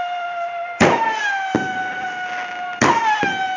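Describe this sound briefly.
Multi-shot fireworks cake firing from boxes on the ground.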